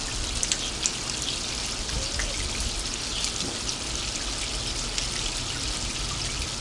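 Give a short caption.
Rainwater trickling and splashing down a pure copper rain chain of open links.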